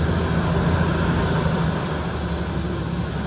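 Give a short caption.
A John Deere tractor's diesel engine runs under load as it ploughs through deep floodwater, with water rushing and splashing around its wheels.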